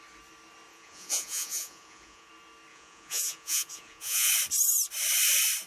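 Air blown in hissing bursts through a carburetor fuel passage to check that it is clear: three short puffs about half a second in, three more after a pause, then three longer blasts near the end.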